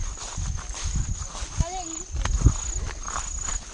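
Footsteps along a grassy field path, brushing through undergrowth and dry stalks, as uneven low thuds and rustling. A thin, steady high-pitched whine sits behind them, and a short hummed voice sound comes about two seconds in.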